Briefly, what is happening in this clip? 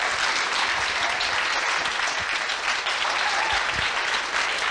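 Audience applauding: a roomful of people clapping steadily.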